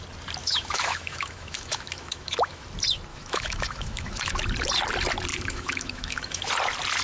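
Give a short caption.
Shallow water splashing and sloshing in irregular bursts, as hands work through it to catch fish.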